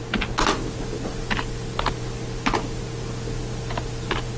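Computer keyboard keys pressed one at a time: a handful of separate clicks with pauses between them, the loudest a quick pair a little over half a second in. A steady low hum runs underneath.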